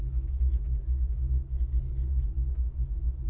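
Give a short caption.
Steady low rumble of a moving vehicle, with a faint steady hum above it.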